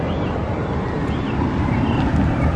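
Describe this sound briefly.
Road traffic on the street beside the sidewalk.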